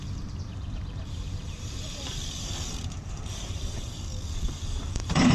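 BMX bike rolling on asphalt, a steady hiss of its tyres, then a sharp click and a loud knock about four and a half seconds in as the bike meets the quarter pipe.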